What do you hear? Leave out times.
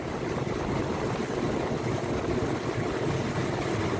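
A Thai train heard from on board while it is moving.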